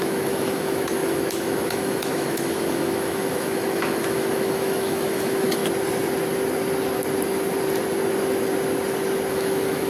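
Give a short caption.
Steady hum of a rolled-ice-cream cold-plate machine's refrigeration unit running, with a steady mid-pitched tone.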